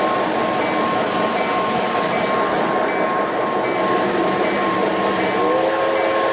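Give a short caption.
Model trains rolling on three-rail O-gauge track with a steady rumble.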